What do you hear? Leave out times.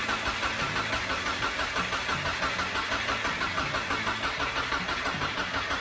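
2006 Subaru Impreza's 2.5L single-cam flat-four being turned over by the starter with the crank sensor unplugged, so it cranks without firing.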